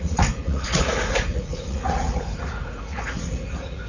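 Handling noise close to a webcam microphone: two short knocks or rustles about half a second and a second in, and a faint short voice-like sound around two seconds, over a steady low electrical hum.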